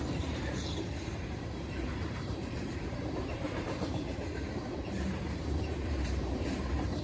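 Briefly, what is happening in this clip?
Freight train of Herzog ballast cars rolling past, steel wheels clattering over the rail joints and crossing with a steady low rumble.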